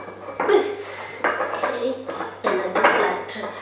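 Ceramic teacup clinking and scraping against its saucer as it is handled, in several separate knocks.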